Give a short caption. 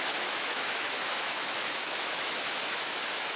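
Waterfall rushing steadily, the loud, even roar of water falling in a ravine.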